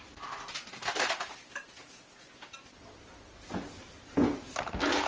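Kitchen bowls clattering as a stainless steel Thermomix jug and a glass mixing bowl are handled: a scatter of knocks and scrapes about a second in, then a louder cluster of knocks near the end.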